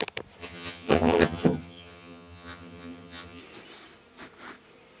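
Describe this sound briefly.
Honeybees buzzing around an opened nuc hive in a wavering drone.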